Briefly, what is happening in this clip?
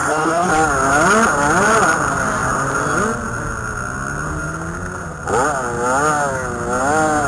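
Dirt bike engine revving up and down as it is ridden over rough ground, heard from on board.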